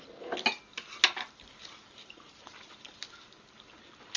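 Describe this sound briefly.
Tableware clinking and tapping at a meal: scattered short clicks of utensils against dishes.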